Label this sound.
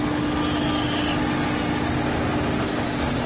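CNC router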